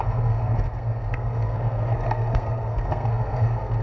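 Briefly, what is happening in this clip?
Steady low rumble of wind and road vibration on a handlebar-mounted action camera on a moving bicycle, with scattered short knocks.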